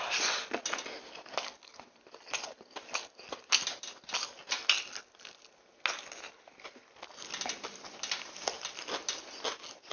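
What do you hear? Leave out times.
Close-miked chewing and biting of fried chicken and biryani rice: wet mouth sounds and crunching in quick, irregular clicks.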